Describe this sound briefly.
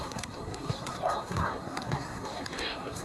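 Football pitch sounds: scattered shouts from players and coaches.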